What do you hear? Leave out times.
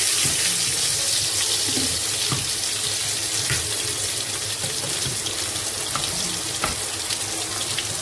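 Garlic sizzling steadily in hot oil in a pan, with scattered small crackles, frying until it turns golden.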